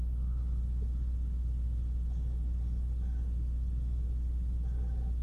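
A steady low hum that does not change, with nothing else clearly standing out.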